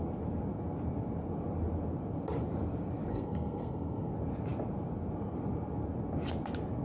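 Plastic clicks from a DC magnetic contactor's housing being worked apart by hand at its stuck latches: one sharp click about two and a half seconds in, a couple of fainter ones near the end.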